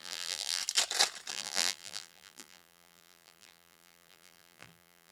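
Foil wrapper of a trading-card pack being torn open and crinkled for about two and a half seconds, then only a few faint clicks.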